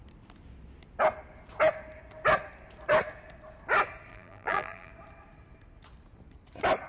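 A dog barking in a run of sharp barks, six in quick succession starting about a second in, then two more near the end, aimed at a squirrel up a tree.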